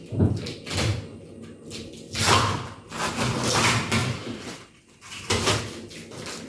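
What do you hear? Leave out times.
Plastic wrapping film crinkling and tearing as it is cut and stripped off a new plastic wheeled trash bin. Irregular bursts of rustling are mixed with hollow knocks from the bin's plastic lid and body.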